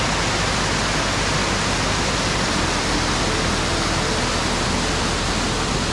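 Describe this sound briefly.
A mountain stream cascading over rocks.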